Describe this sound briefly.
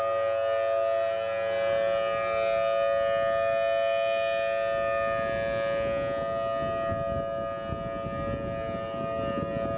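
Federal Signal Thunderbolt 1000T outdoor warning siren sounding its steady alert tone, the pitch held constant while the rotating horn sweeps around and the loudness swells and dips slightly.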